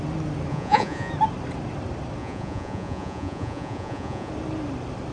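Steady low hum of a car, heard inside its closed cabin, with a short high squeal about a second in and a shorter one half a second later.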